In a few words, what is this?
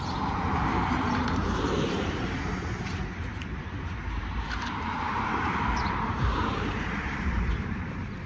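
vehicle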